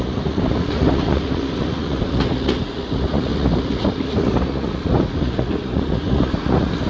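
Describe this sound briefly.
Class 122 'Bubblecar' single-car diesel railcar under way, heard from an open window on board: its engine pulling under power and the wheels running on the rails, with wind buffeting the microphone and a few brief clicks from the track.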